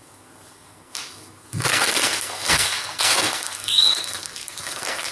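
Rustling and scraping of cardboard thread cards and their packaging being handled and put back, in several irregular bursts starting about one and a half seconds in, with a brief high squeak near the middle.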